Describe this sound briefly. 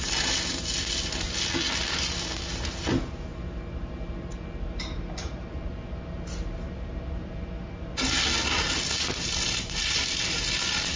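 Stick welding arc crackling and sizzling as a rod burns. The welder is a cobbled-together stick welder running through 8-gauge jumper cables used as welding leads. There are two runs of arc.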